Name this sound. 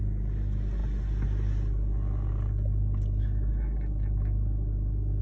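car engine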